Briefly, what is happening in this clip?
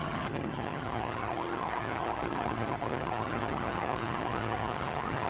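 Fireworks display: many overlapping thin whistles gliding in pitch over a steady dense din and low rumble, with no single loud bang.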